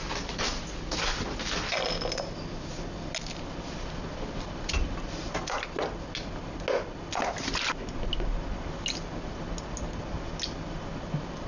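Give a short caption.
Kitchen food-prep sounds: scattered clinks and taps of a spoon against glass and ceramic bowls, and liquid seasonings being poured and stirred.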